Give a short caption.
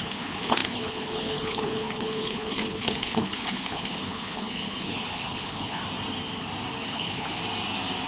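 Hydraulic crawler excavator running steadily while working.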